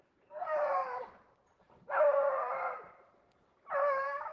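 Hunting dog baying three times, each a long drawn-out call of about a second with a slight fall at the end: a dog giving tongue on the scent of a paca that has taken to the water.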